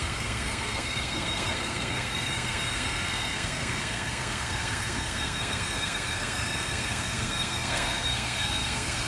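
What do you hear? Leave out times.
Steady rushing hiss of rain and a steam locomotive at rest venting steam, with a thin, steady high whine over it.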